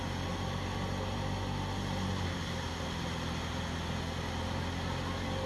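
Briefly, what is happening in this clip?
Tractor engine running steadily under load, driving a wheat thresher whose drum and blower whir along with it as it threshes and blows out chaff. It makes a loud, even drone with a strong low hum.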